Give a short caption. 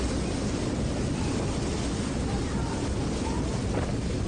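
Steady low drone of a passenger ferry under way, engine and hull rumble mixed with water rushing past and wind on the microphone.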